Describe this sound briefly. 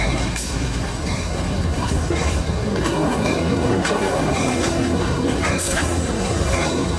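An EMD GP39-2 diesel locomotive shoves a covered hopper car past, with its engine running, a low rumble, and wheels clicking over the rail joints at a steady pace.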